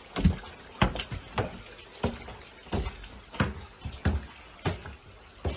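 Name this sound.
footsteps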